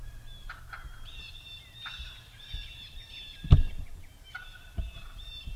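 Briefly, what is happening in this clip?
Wild turkey hen cutting.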